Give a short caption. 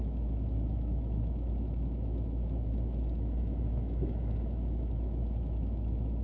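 Diesel limited-express train running, heard inside the passenger carriage: a steady low rumble.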